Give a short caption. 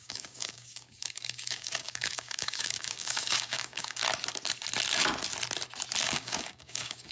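Foil wrapper of a 2021 Illusions football card pack being torn open and crinkled in the hands.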